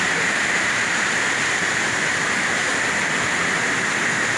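Fast-flowing river water rushing, a loud, steady noise that does not change.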